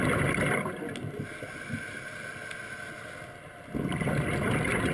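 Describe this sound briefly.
A scuba diver breathing through a regulator underwater.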